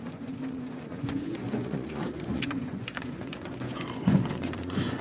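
Car cabin while driving on a wet road: a steady low engine hum with scattered light ticks and taps, and one loud thump about four seconds in.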